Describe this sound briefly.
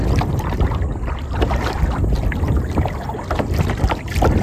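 Kayak on the water: paddle strokes and water splashing, with scattered light knocks or clicks and wind rumbling on the microphone.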